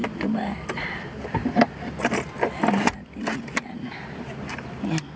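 A car battery's plastic case knocking and scraping against the metal battery tray and bracket as it is set into place: a string of sharp, irregular knocks and clicks.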